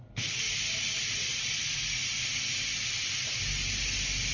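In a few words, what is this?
compressed air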